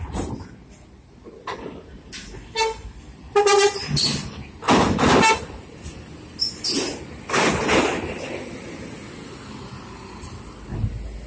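Large bus horn tooting briefly amid idling bus engines, with several loud rushing bursts of noise over a steady low rumble.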